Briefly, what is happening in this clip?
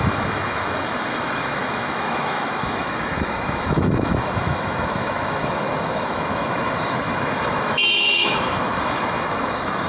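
Road traffic going round a roundabout over a steady hiss.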